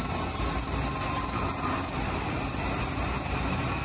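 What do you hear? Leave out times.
Crickets chirping in a steady, rapid, evenly spaced pulse, high-pitched, over a low steady rumble.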